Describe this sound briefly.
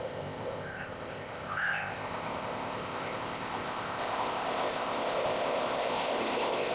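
Long container freight trains rolling past at speed, the wagons' steel wheels clattering over the rail joints in a steady clickety-clack.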